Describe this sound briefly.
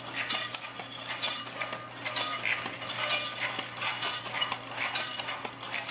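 Empty tin cans clinking and clattering against one another and the guide rails as they ride a running can-handling conveyor line, in a rapid, irregular stream, over the steady hum of the line's drive motors.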